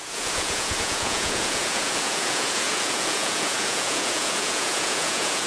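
A short shout with a falling pitch as the jumper leaves the cliff edge, then a steady rush of falling water, typical of a waterfall.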